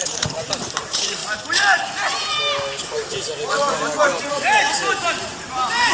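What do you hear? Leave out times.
Several voices shouting and calling out across a football pitch during play, overlapping and unclear.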